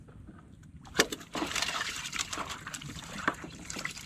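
Water splashing and trickling close beside a wooden boat, as a person swims alongside and hands work in the water. It starts about a second in with a sharp knock, then carries on as a busy patter of small splashes and drips.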